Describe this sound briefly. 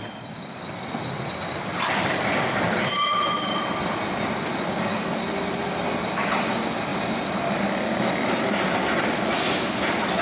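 Historic Lisbon tram running on street rails amid traffic noise.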